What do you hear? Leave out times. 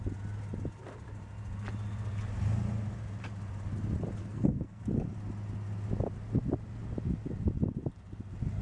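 A 2001 Dodge Ram 1500 pickup's 3.9-litre V6 gas engine running steadily as the truck drives around, with many short thumps of wind on the microphone.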